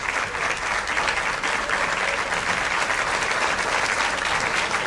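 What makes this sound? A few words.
audience applause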